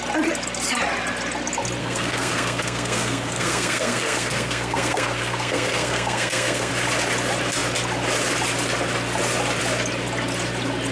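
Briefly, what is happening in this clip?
Rustling and light clattering as things are handled and packed into a cardboard box.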